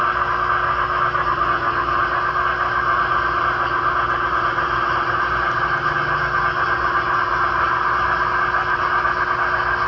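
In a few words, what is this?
model train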